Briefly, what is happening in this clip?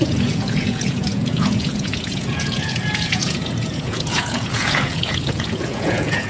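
Water running steadily from a garden hose onto a motorcycle as it is washed.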